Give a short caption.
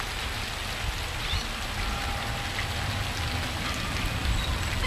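Rain falling.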